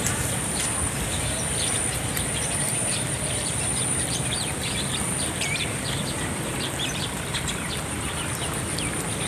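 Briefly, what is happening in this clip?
Open-field ambience.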